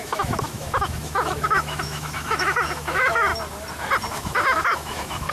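Dog giving a run of short, wavering whines and yips: excited vocalizing during rough play.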